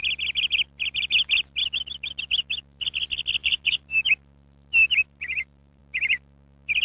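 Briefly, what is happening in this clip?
Small birds chirping.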